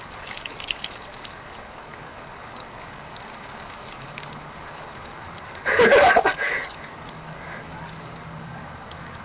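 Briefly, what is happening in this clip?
Urine stream splashing against a concrete wall, a steady hiss.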